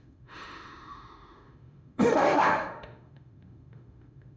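Laughter: a soft breathy laugh, then a short loud burst of laughter a little over one and a half seconds in.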